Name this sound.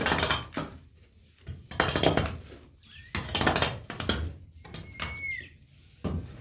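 hoe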